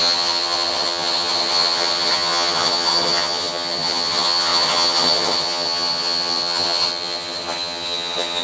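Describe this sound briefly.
English Electric Class 40 diesel locomotive 40145 pulling away, its turbochargers giving a high steady whistle over the engine's rumble. The whistle rises slightly in pitch.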